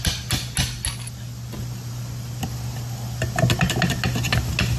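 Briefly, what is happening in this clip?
Sharp metal-on-metal clicks and taps as a rusted pad retaining pin is worked loose in an original 1968 Camaro four-piston disc brake caliper.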